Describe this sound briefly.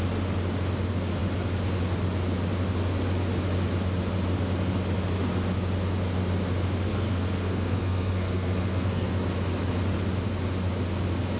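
Steady cabin drone of a Grumman Cheetah light aircraft in cruise: its four-cylinder piston engine and propeller running at constant power, a low even hum under the hiss of the airflow, heard from inside the cockpit.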